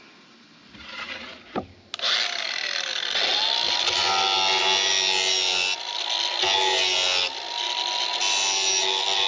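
Angle grinder with a sanding disc starting up about two seconds in, its whine rising to a steady pitch, then grinding the edge of a plywood seat-back blank with a loud grating noise that eases off briefly a few times. A knock comes just before the start.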